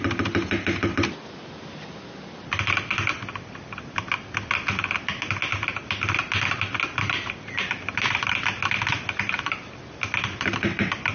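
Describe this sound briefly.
Royal Kludge RK84 mechanical keyboard being typed on in quick bursts of key presses with short pauses between them. It is modded with lubed and filmed Durock EV-01 tactile switches, PBT keycaps, lubed plate-mount stabilizers and foam and tape mods.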